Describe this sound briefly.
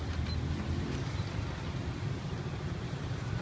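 Steady low rumble of background noise.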